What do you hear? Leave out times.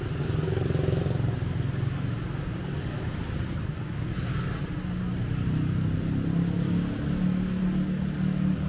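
City street traffic.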